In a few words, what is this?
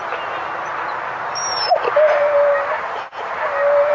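dog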